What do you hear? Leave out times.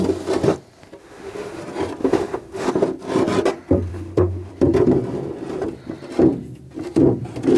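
Fiberglass control housing being slid and worked into place by hand over a backhoe's steel valve bank.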